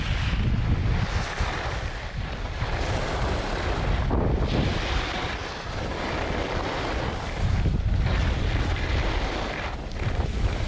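Wind buffeting the camera microphone while skiing fast downhill: a constant low rumble. Over it, the hiss of skis on groomed snow swells and fades with each turn.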